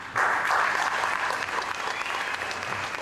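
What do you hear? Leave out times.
Laughter trailing off.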